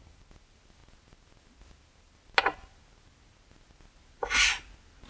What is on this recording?
Sound effects > Objects / House appliances
A pawn being picked up and sliding one place across a wooden chessboard.